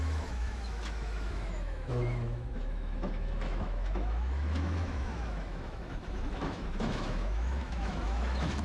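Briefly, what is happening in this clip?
Autocar garbage truck's engine running loud and close, revving up and easing off again and again as the truck pulls away and slows in stop-and-go driving, with short air-brake hisses between.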